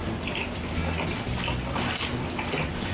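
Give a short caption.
Close-miked chewing of food.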